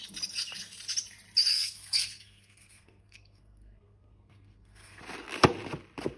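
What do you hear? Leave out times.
Close-up handling sounds of slime being squeezed and worked.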